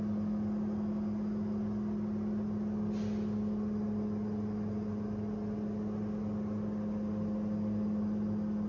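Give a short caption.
Steady machine hum: a constant drone with one strong low tone and fainter tones above it, unchanging throughout.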